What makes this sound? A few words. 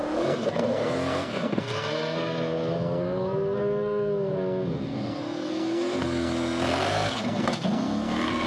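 race car and motorcycle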